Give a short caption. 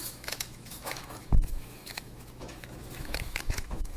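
Playing cards being handled and flipped through by hand, with small snaps and rustles of card stock.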